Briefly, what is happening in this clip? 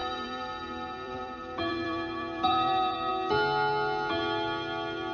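Antique French Odo 54 eight-rod chime clock striking.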